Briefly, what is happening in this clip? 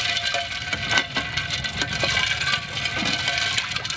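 A ladle stirring in a large glass jar of juice, clinking and rattling quickly and continuously against the glass, with a faint ringing of the jar behind the clinks.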